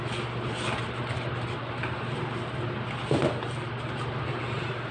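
A paper protective sheet being lifted off a laptop and laid down on a table: a few light rustles and one louder crinkle or knock just before three and a half seconds in, over a steady low background hum.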